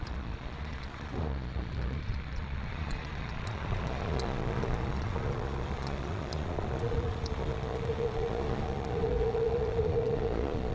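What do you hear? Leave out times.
City traffic heard from a bicycle: the engines of nearby heavy vehicles rumbling and revving.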